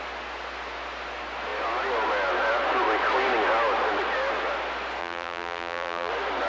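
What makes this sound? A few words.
CB radio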